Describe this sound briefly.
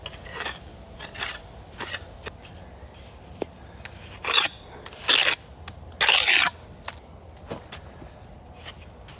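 Steel trowel scraping mortar across fieldstone. A string of short scrapes.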